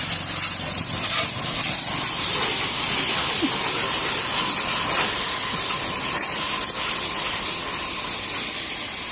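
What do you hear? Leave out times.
High-pressure water jet spraying onto a motorcycle's engine and frame: a steady hiss of spray with water spattering off the metal, and a faint steady whine underneath.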